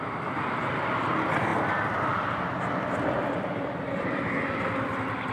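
Steady rumble of road traffic, swelling a little as a vehicle goes by.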